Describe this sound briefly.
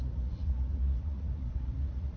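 A car being driven: a steady low rumble of engine and tyre noise that swells and eases.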